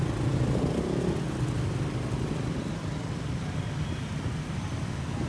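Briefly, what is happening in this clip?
Dense scooter and motorbike traffic heard from a moving motorbike: a steady mix of small engines and road noise.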